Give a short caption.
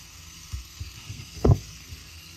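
Sausage sizzling steadily in a frying pan, under a handful of soft thumps and knocks as sticky sourdough dough is lifted from a mixing bowl and set into loaf pans.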